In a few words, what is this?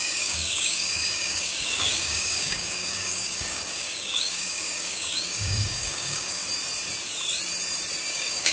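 toy helicopter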